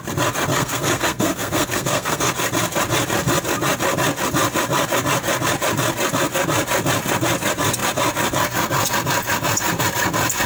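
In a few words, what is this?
handsaw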